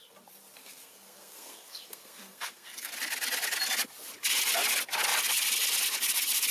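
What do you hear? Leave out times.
Pallet wood being hand-sanded with a sanding sponge.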